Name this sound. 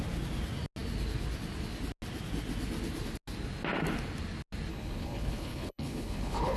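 room noise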